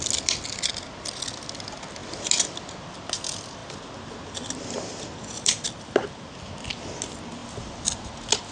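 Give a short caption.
Fiskars garden secateurs snipping plant stems: several sharp, irregularly spaced snips, with leaves and stems rustling in between.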